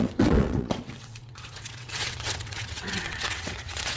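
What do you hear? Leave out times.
Cardboard box and plastic wrapping crackling and crinkling as new ATV axles are unpacked.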